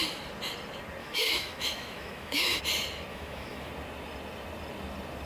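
A person breathing hard: three sharp breaths about a second apart, then only a low steady background hum.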